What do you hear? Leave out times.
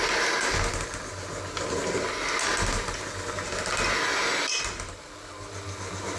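Handheld electric mixer with dough hooks running steadily through stiff dough in a stainless steel bowl.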